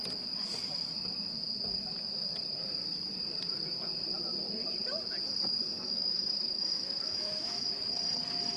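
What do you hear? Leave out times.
Crickets calling in a loud, continuous high-pitched trill.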